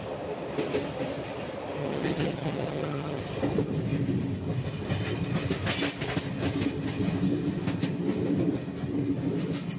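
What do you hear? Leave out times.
Ranchi–Varanasi express train running at speed, heard from on board: a steady rumble of the coaches with the irregular clicks and clatter of the wheels on the track.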